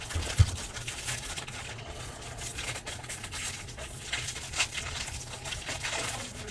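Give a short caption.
Foil wrappers of 2016 Bowman Draft super jumbo trading-card packs being torn open and crinkled by hand, a dense run of crackles and rustles.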